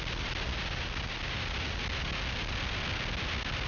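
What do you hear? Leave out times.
Harsh noise wall recording: a dense, unchanging mass of static noise with heavy low-end rumble.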